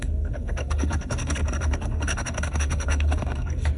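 Small metal scratcher scraping the coating off a lottery scratch-off ticket: a quick run of short, dry scratches.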